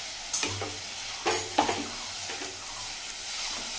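Luchi deep-frying in hot oil in a kadai, with a steady sizzle. A few louder scrapes and clatters of the spatula and ladle against the pan come in the first half; the sharpest is a little under two seconds in.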